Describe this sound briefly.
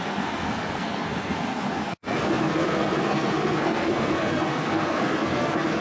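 Shallow rocky forest stream running.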